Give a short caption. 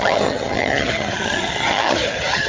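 Arrma Talion 6S brushless RC car driving on concrete, its electric motor whine rising and falling with the throttle over tyre noise.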